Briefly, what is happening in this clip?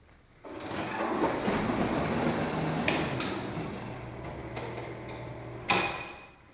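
Garen TSI fast gate motor driving a white aluminium tilt-up garage gate closed.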